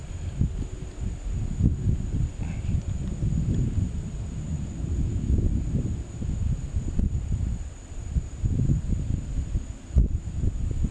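Wind buffeting the microphone: a low, irregular rumble that swells and fades.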